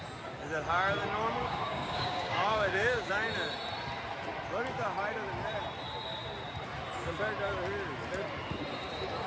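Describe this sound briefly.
Volleyball hall ambience: players and spectators calling and shouting over each other, with sneakers squeaking on the sport court and the knocks of volleyballs being hit and bouncing. Both continue throughout.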